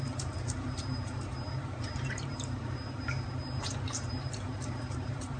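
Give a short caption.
Wet hands handling minced lamb, giving small squishes and scattered clicks.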